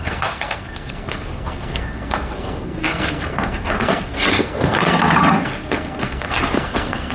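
Packaging being handled and opened by hand: irregular rustles and crinkles, loudest in a cluster around the middle.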